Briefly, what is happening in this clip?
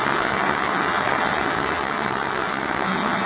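Heavy tropical rain with strong gusting wind: a steady, loud rush of rain and wind through the trees that swells and eases slightly.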